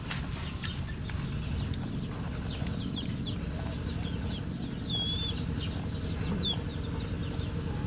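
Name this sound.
bird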